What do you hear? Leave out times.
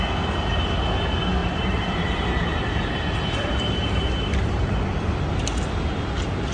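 Steady city traffic rumble rising from the streets below.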